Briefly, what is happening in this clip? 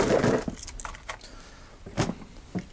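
Someone rummaging through spare parts, with irregular crinkling and rustling and a few light knocks and clicks.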